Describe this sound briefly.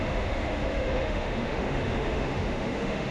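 Steady, loud rumble of riding on a road: wind and road noise on the microphone, with a low hum that drifts slowly in pitch.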